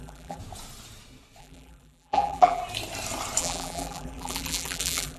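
Rice and water being scooped and then tipped from a plastic bowl into a steel pot of boiling water: splashing and pouring, louder from about two seconds in, with one sharp clink just after.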